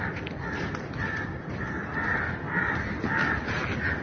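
Crows cawing faintly in the background: a steady run of short, repeated calls.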